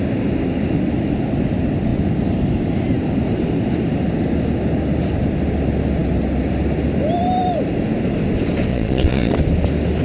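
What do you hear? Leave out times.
Wind buffeting the camera's microphone as a steady low rumble.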